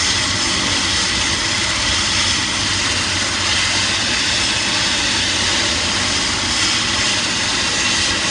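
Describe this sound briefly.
Helicopter running steadily, its turbine giving a steady high whine over a constant rushing noise.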